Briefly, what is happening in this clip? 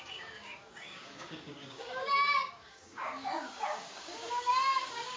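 Children's high-pitched voices shouting and squealing in play, in a string of short calls that rise and fall, over background chatter.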